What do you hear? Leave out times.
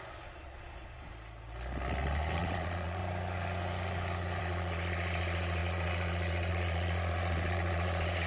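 Caterpillar D6 bulldozer's diesel engine running hard as the dozer pushes earth with its blade.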